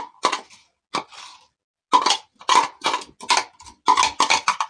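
Fingers scraping chopped green chillies out of a glass bowl: a run of light clicks and taps against the glass, irregular at first, then quicker and closer together from about two seconds in.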